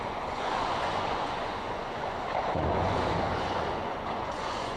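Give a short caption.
Ice hockey play on an indoor rink: skate blades scraping and carving on the ice under a steady rushing noise, with scattered sharp clacks of sticks and puck.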